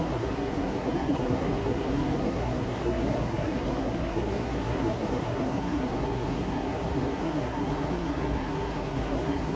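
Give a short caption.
Electric fans in an indoor grow room running with a steady whir.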